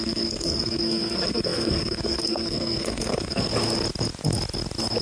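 Crickets trilling in one steady high tone, with scattered short clicks and rustles as a freshly landed hairtail and the fishing tackle are handled.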